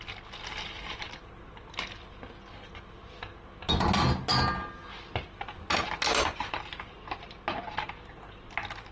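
Milk poured from a small steel saucepan into a plastic bowl, a faint splashing hiss, then steel pan and spoon clattering: two loud knocks about three and a half and five and a half seconds in, followed by lighter clicks and scrapes of a spoon stirring in the bowl.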